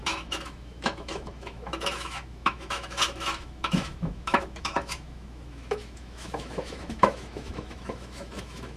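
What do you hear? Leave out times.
Irregular metallic clinks and clicks as hand tools and the metal chassis and hardware of a Zenith B600 Trans-Oceanic radio are handled while it is being worked free of its cabinet.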